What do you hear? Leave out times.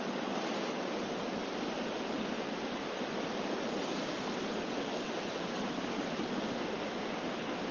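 Ocean surf breaking on a sandy beach: a steady, unbroken wash of waves.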